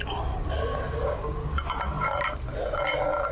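Close-miked eating sounds of spicy instant noodles: wet mouth and throat sounds of chewing and swallowing, with sharp clicks of a wooden spoon and chopsticks against the ceramic bowl.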